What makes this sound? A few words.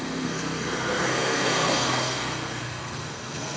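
vehicle engine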